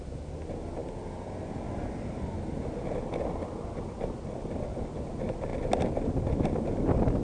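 Wind rushing over a bicycle's handlebar-mounted camera microphone together with tyre and road noise, growing steadily louder as the bike gathers speed, with a few sharp rattles and knocks from bumps near the end.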